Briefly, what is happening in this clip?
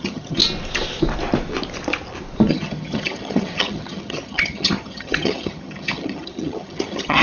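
Close-up eating sounds of chicken curry being bitten and chewed, with many small smacks and clicks.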